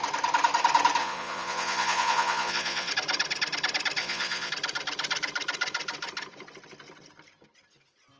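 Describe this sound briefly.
Foot-powered treadle scroll saw running.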